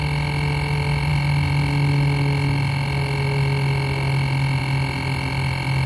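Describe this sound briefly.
Portable electric tire inflator's compressor running steadily while pumping up a car tire.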